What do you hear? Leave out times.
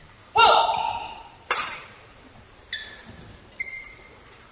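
Badminton rackets striking the shuttlecock in a rally.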